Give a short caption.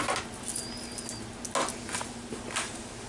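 A kitchen utensil and lasagna noodles clicking and tapping against a disposable aluminium foil pan.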